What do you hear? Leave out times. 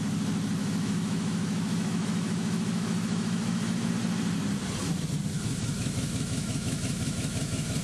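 A 1981 Corvette's 350 small-block V8 with side-pipe exhaust, heard from inside the car, idling while warming up after a cold start. It is blipped several times with quick revs that rise and fall.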